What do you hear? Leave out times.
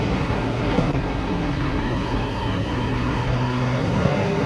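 Honda CRF250L's single-cylinder engine running under way, its pitch rising and falling as the bike speeds up and shifts, with wind and tyre noise, picked up by the bike-mounted dash cam's microphone.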